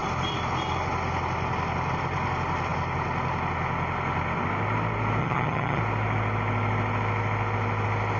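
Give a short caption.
Transit concrete mixer truck's engine running steadily while the rotating drum discharges wet concrete down the chute, with a steady rushing of concrete sliding.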